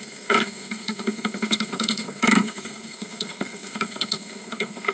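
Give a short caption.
A spoon stirring chicken pieces and shredded cheddar in a frying pan, with irregular clicks and scrapes of the spoon against the pan over a light sizzle.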